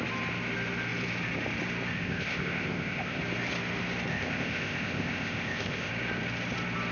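Engine of a motorized outrigger boat (bangka) running steadily under way, with water rushing along the hull.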